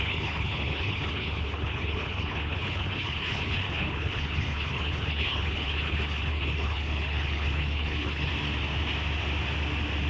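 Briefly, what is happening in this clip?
A train of passenger coaches rolling slowly past, with wheel-on-rail rumble and hiss over a steady low diesel hum.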